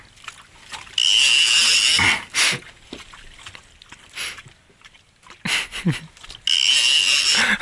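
Fishing reel on a rod bent under a hooked fish, giving two loud buzzing whirs about a second long: one about a second in and one near the end.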